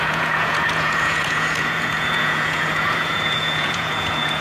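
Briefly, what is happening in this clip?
Model container train running past on the layout: the wagons' wheels rattle and click over the rail joints and pointwork, with a steady high whine. It fades slowly as the train draws away.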